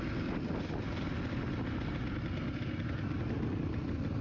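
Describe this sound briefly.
Off-road dirt bike engine running steadily.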